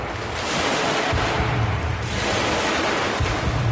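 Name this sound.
waves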